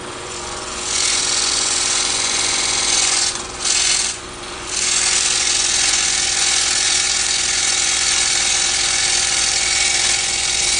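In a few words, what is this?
scroll saw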